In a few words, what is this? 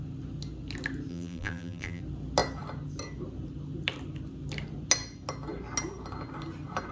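teaspoon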